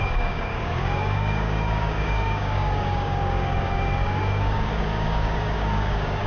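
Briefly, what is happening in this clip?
Heavy diesel engines of a bulldozer and dump truck running steadily, with a high whine that wavers up and down in pitch.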